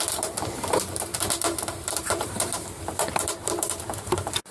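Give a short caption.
Wood fire crackling with dense, irregular pops inside a small sheet-metal wood stove that has just been lit.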